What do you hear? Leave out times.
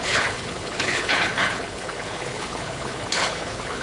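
A thick coconut fish curry bubbling at a simmer while a metal spoon stirs it, with a few louder scraping strokes of the spoon in the pot. The curry has reduced to its finished thickness.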